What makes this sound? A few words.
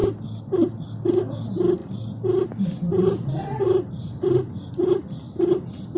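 cat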